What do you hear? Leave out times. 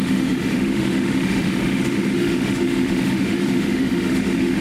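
Steady cabin noise inside a Boeing 787-8 airliner as it taxis: an even low rumble with a faint steady whine above it, unchanging throughout.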